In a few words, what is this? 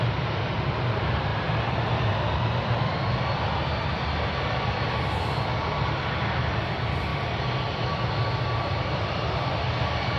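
jet airliner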